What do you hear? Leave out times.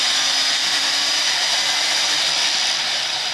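Dirt-bike engine revving up and falling back again and again as the bike accelerates and slows, heard from a camera mounted on the bike, with a steady rushing hiss over it.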